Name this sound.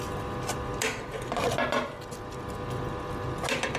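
spoon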